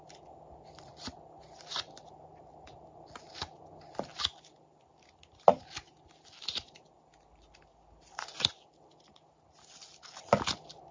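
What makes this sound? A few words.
slime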